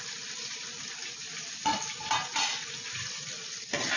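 Small whole brinjals sizzling in hot oil in a steel pan, fried partway, with a steady hiss. A few short knocks come around the middle, and the sizzle grows louder near the end.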